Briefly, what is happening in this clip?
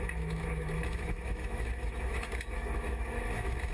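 Side-by-side UTV engine running under way on a rough trail, a steady drone whose pitch drops and climbs back several times as the throttle changes, with a few knocks from the bumpy ground.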